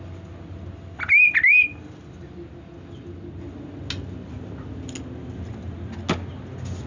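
A caged kaso-kaso bird gives a loud call of two whistled notes about a second in, each note sweeping up and then down. A few faint ticks and a sharp click follow later.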